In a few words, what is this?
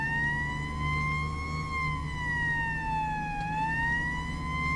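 fire truck siren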